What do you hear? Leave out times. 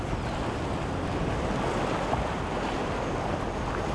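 A large motor yacht running at speed, its engines giving a steady low hum under the rush of its bow spray and wake, with wind buffeting the microphone. The water noise swells a little as the yacht passes closest.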